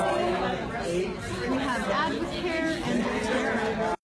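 Several people talking at once: steady, overlapping chatter with no single voice standing out.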